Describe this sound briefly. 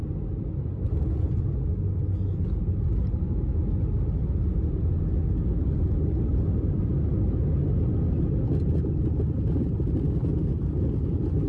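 Airbus A319 cabin noise.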